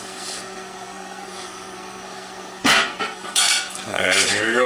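Nonstick frying pan set back down on an electric stove's coil burner with a sharp metal clank about three seconds in, then a couple of lighter knocks as it settles. A short wavering pitched sound follows near the end.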